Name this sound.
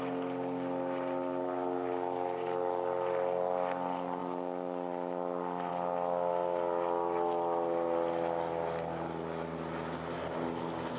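engine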